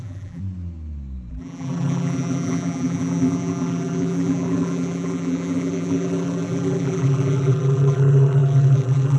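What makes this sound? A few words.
car engine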